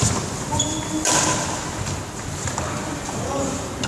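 A badminton racket strikes a shuttlecock once, a single sharp crack about a second in that rings briefly in the hall. Faint voices are heard in the background.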